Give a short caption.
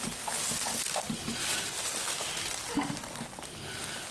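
Straw rustling and a newborn piglet being handled at a lying sow's teats, with faint animal noises from the pigs.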